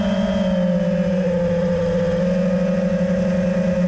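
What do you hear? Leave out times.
Electric motors and propellers of a small FPV quadcopter whining steadily from on board.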